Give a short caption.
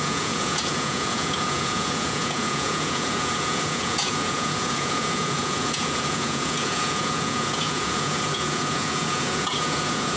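Gas wok burner and kitchen ventilation running under a simmering wok, a steady rushing noise with a constant high whine, and a few faint clicks from utensils against the wok.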